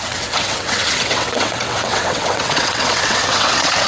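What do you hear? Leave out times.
Green plastic sled sliding over snow.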